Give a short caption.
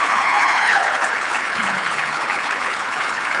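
Large audience applauding steadily.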